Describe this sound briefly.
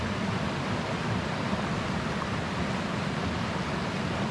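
Mountain river flowing: a steady, unbroken sound of running water.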